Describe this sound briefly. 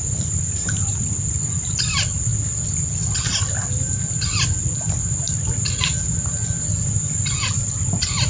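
Outdoor ambience: a steady high insect buzz with scattered short bird calls over a low rumble.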